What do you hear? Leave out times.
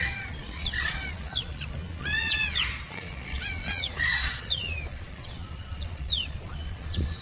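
Asian small-clawed otters chirping.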